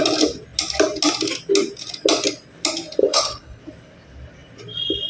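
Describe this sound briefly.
Irregular clicks and knocks from a homemade wooden model borewell rig as its hand crank winds the string and hoists the small motor carriage up the frame.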